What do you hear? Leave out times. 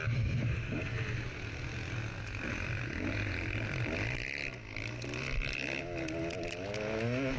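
Motocross dirt bike engine heard from the bike's own camera mount.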